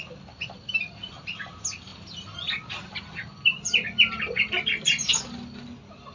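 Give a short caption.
Several songbirds in an aviary chirping and calling, with scattered short chirps and whistles.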